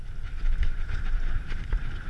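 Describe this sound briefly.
Mountain bike rolling over a rough, stony trail: a continuous low rumble and rattle from the tyres and frame, with wind buffeting the microphone and occasional small knocks.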